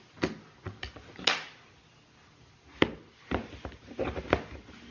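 Manual can opener clicking and clunking on a metal can while someone works to get it to bite: scattered sharp knocks and a scrape, the sharpest about three seconds in, then a quick run of knocks.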